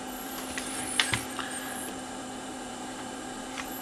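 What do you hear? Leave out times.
A few small, sharp clicks and taps from hands handling the plastic parts of a CD player's disc mechanism, over a steady low hum.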